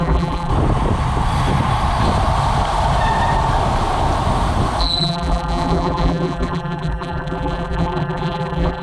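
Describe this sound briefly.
Wind buffeting a bike-mounted camera's microphone at racing speed, over the hiss of road bike tyres on asphalt in a pack of riders.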